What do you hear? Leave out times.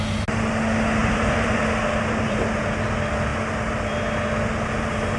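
Crawler excavator's diesel engine running steadily while it works, with a few short knocks.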